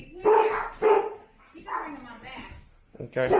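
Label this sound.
dog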